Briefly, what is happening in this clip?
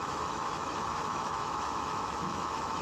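Manual milling machine running, a steady machine whir with a constant hum.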